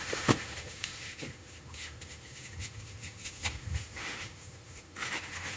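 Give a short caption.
A wooden stick scraping and scratching through soil and dry leaf litter, working granular fertiliser into the ground around a young tree. Faint, with scattered short scrapes and ticks.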